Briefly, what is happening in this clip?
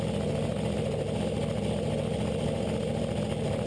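Supercharged V8 of a nostalgia funny car idling steadily and loudly, heard close up from the cockpit.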